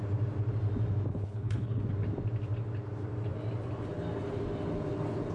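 Singer SWM97108X top-loading washing machine running with a steady low motor hum, with a single sharp click about one and a half seconds in.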